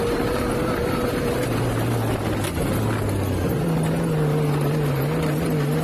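Yamaha YXZ side-by-side's three-cylinder engine running under a steady rush of wind and driving noise, its note jumping higher about three and a half seconds in.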